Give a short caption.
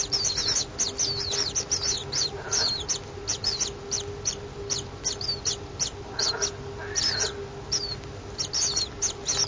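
Common kingfisher calls inside the nest chamber.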